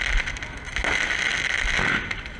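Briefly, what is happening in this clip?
Aerial fireworks going off: many sharp, irregularly spaced bangs with crackling between them.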